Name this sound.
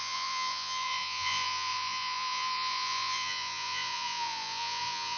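rotary tool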